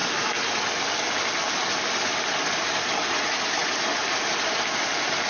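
Chicken and bamboo shoots cooking in a saucy frying pan on a gas burner: a steady sizzling hiss with a few small pops.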